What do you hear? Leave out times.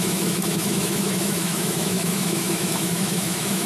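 Steady hiss of steam escaping from a homemade mono-tube steam boiler under pressure, with a low steady hum underneath.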